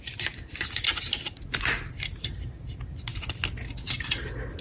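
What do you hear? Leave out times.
Hard plastic parts of a Master Gundam action figure being handled and pressed together: a scattering of small clicks and rubbing.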